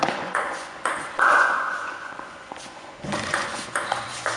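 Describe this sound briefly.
Table tennis ball clicking between points.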